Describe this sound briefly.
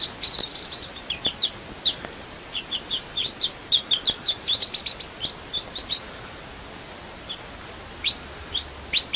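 Young chicks peeping.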